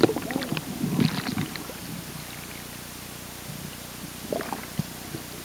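Muffled underwater sloshing and bubbling from water churned by a released sailfish, heard through a submerged camera. There is a cluster of knocks and gurgles between about half a second and one and a half seconds in, and a few more about four and a half seconds in.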